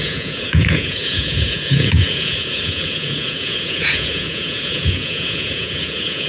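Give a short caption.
Steady low hiss of room noise with a handful of sharp clicks.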